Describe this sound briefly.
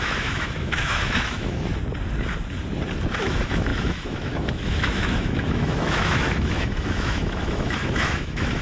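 Wind buffeting the microphone of a camera carried while skiing downhill.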